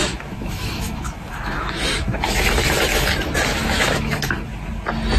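Close-up eating sounds: chewing a soft bread sandwich, with rustling and scraping of the paper wrapping as hands pick food from the tray, in several short spells.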